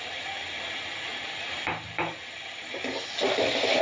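Masala paste sizzling as it fries in oil in a metal wok, with two sharp knocks about two seconds in, then a slotted spoon scraping and stirring through it near the end.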